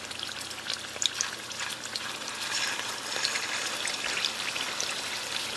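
Sausage-wrapped Scotch eggs shallow-frying in oil at about 350 °F: a faint, steady sizzle with many small scattered pops and crackles, growing a little louder about two and a half seconds in.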